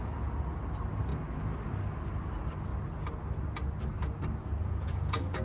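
Light metallic clicks and clinks as a steel brake caliper bracket is slid over the rotor and seated. They are sparse at first, then come as a quick cluster of louder clinks near the end, over a steady low rumble.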